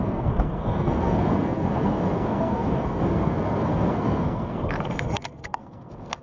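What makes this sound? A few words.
rigging hardware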